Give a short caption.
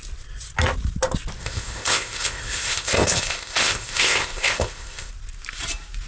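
Hand digging in stony dirt with a pick and a shovel: irregular strikes and gritty scrapes.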